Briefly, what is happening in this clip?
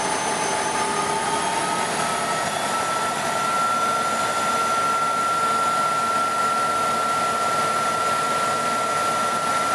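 EMD SD60I diesel-electric locomotive's turbocharged engine run up to notch 5, heard at close range.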